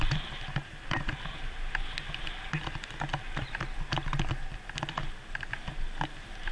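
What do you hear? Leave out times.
Bicycle riding noise picked up by a GoPro on the bike.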